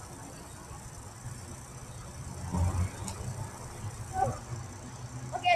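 Backyard trampoline being jumped on: soft, muffled thumps from the mat, the strongest about two and a half seconds in, over a steady low rumble. A short vocal outburst from the jumper comes right at the end.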